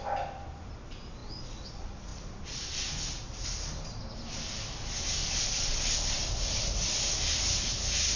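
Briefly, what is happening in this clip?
Paintbrush scrubbing black paint onto a large canvas.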